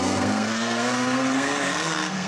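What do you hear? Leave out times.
Off-road race truck and race buggy engines pulling hard as they accelerate away along a dirt track.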